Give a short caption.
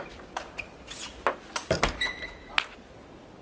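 Table tennis ball clicking off rubber bats and the table in quick doubles rallies, in runs of rapid strokes broken by short pauses between points. A few short high squeaks of players' shoes on the court floor come between strokes.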